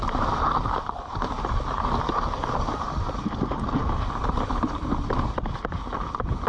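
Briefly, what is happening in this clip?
Kona Honzo ESD hardtail mountain bike ridden fast down dirt and gravel trail: tyres rolling over the ground, the bike rattling and knocking over bumps, and wind on the microphone.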